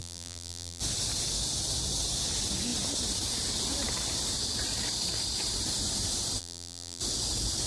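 Cicadas buzzing in a steady, high-pitched summer chorus, with a low rumble underneath.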